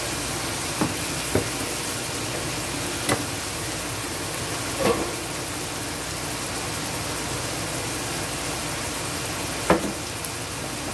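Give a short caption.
Vegetables sautéing in a stainless steel pan: a steady sizzle, with a few short clicks scattered through it.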